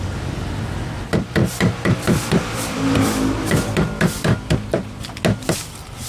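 A kitchen knife striking lemongrass stalks on a wooden chopping board: three quick runs of sharp knocks, about four a second, with short pauses between them.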